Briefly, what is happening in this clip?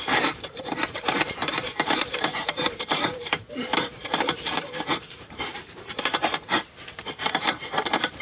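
Hand socket ratchet clicking in quick, uneven runs of strokes as a bolt on a car's upper suspension control arm is turned, with small metallic clinks of the tool against the fitting.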